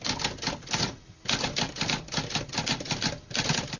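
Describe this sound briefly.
Typewriter typing: a fast run of key clacks.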